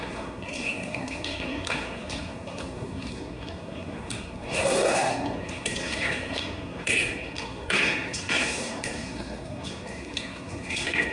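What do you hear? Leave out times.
Close-miked eating sounds: a metal fork clicking and scraping on a plate as spicy instant noodles are picked up, with chewing and slurping between, in many short irregular strokes.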